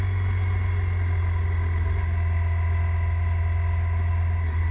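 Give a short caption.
Triumph Thruxton 900's parallel-twin engine running steadily on a light throttle, heard from the saddle.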